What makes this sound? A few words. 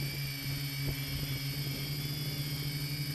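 drone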